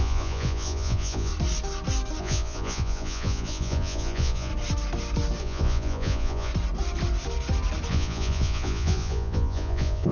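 Coarse-grit sandpaper rubbed by hand over a polycarbonate headlight lens in quick back-and-forth strokes, about three a second, stripping the old varnish coat off the clouded plastic. A single knock near the end.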